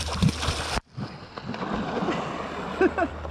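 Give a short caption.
Water splashing in shallow seawater as a person runs through it and a bodyboard hits the surface, close to the camera at the waterline.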